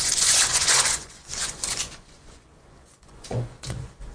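Topps baseball cards being flipped and shuffled by hand, a papery rustle of card stock that is busiest in the first couple of seconds and then eases off.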